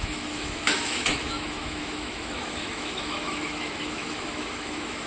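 Continuous band sealer running with a steady hum as a pouch passes through, with two sharp clicks about a second in.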